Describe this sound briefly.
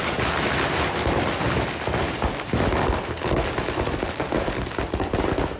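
Firecrackers packed into a burning Ravan effigy going off.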